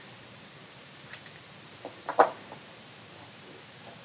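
A few faint clicks and ticks of a Parker Duofold Junior fountain pen's nib touching and moving on paper while writing, over quiet room tone; the clicks are clustered in the middle, the last one the loudest.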